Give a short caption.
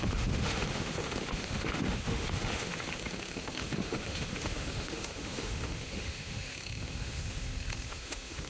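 Mountain bike descending a rough woodland singletrack: a steady rumble of the tyres over dirt and stones, with many short knocks and rattles from the bike.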